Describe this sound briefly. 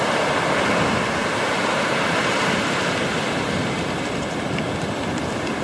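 Low sea waves breaking and washing up a flat sandy beach: a steady surf wash.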